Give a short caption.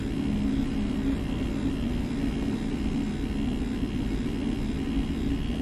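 A vehicle running steadily.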